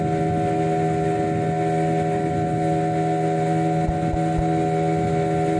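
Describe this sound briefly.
Motorboat engine running at a steady speed, a constant droning hum with several fixed pitches.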